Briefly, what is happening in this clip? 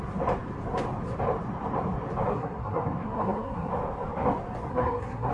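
JR West 223 series 5000 electric train running, heard from inside the passenger car: a steady rumble of wheels on rail with a recurring clatter.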